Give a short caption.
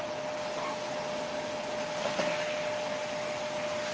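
Steady machine hum and hiss with a constant tone, from a small motor-driven appliance running in the room.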